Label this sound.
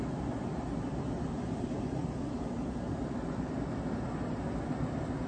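balloon burner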